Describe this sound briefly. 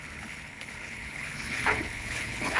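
Pieces of fish sizzling as they fry in sauce in a frying pan while a metal spoon stirs them, with a few short knocks of the spoon against the pan.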